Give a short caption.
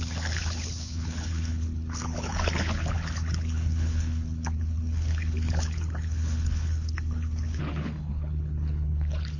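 Canoe being paddled: water swishing and dripping from the paddle strokes, over a steady low rumble at the bow-mounted camera.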